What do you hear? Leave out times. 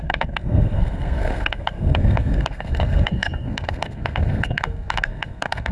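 Mountain bike riding over a bumpy dirt trail: tyres rumbling on the ground in uneven surges, with frequent sharp clicks and rattles from the bike as it hits the bumps.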